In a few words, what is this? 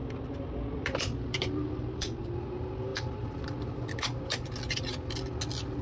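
knife chopping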